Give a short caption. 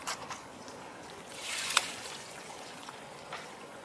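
Harbour water lapping and trickling against a concrete quay wall.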